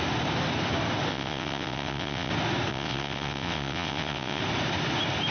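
Steady rushing of a muddy river in flood pouring past bridge piers, an even noise that does not let up.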